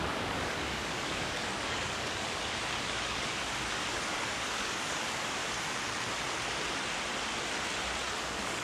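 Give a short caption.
Shallow river water rushing steadily over a rocky riffle, a constant rushing hiss.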